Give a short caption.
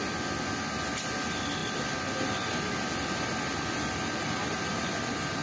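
Yamato flatlock industrial sewing machine running at speed while stitching a T-shirt bottom hem.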